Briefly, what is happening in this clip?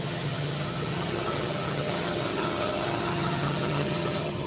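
Noisy upright air compressor running steadily at a loud level.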